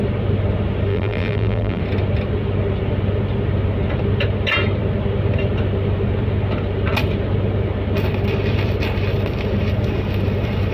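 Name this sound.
machine hum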